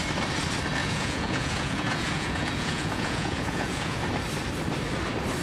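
Freight train's covered hoppers and tank cars rolling past, a loud, steady rumble of steel wheels on rail with the irregular clack of wheels passing over rail joints.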